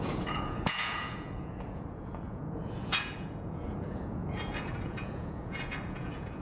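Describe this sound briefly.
Fixed-weight steel barbells clinking and knocking during a set of curls: the plates rattle on the bars with each rep, and bars are set down and picked up from the floor. The sharp metal clinks come irregularly throughout.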